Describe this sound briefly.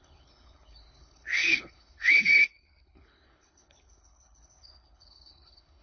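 White-bellied caique parrots calling.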